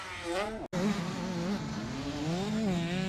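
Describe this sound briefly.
Motocross dirt bike engine revving hard, its pitch climbing and dropping again and again with throttle and gear changes.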